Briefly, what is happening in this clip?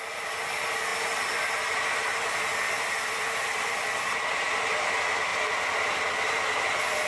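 Large sawmill band saw running steadily while it cuts through a log: a loud, continuous noise with a constant high whine.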